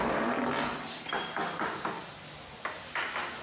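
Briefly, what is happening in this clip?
A wooden door being opened and handled.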